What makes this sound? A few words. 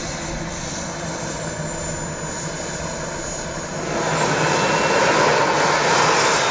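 model jet turbine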